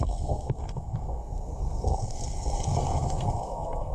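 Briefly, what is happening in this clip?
Muffled underwater water noise picked up by a camera held below the surface: a loud, steady low rumble and sloshing, with scattered small clicks and now and then a brief hiss.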